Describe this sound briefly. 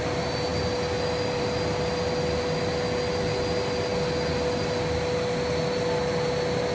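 Air bubble sheet machine running: a steady mechanical hum with a constant mid-pitched tone, and a faint high whine that lifts slightly in pitch now and then.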